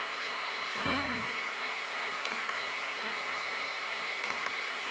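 A fan running loud and steady: an even rushing noise with a thin, high, unchanging whine in it.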